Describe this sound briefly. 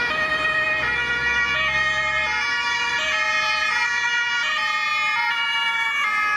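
German two-tone sirens (Martinshorn) on an ambulance and a police car, each switching back and forth between two pitches out of step with the other, getting louder as the vehicles come closer. Traffic runs underneath.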